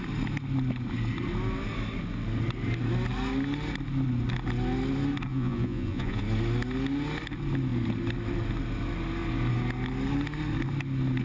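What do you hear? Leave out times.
Legend race car's Yamaha motorcycle-based four-cylinder engine running hard, heard from inside the cockpit.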